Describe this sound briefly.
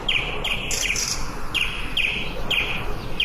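Several birds chirping and calling.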